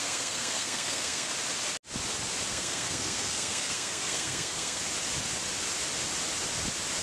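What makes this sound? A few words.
waterfall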